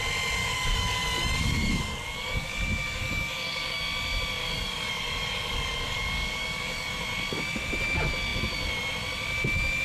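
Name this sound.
boat engine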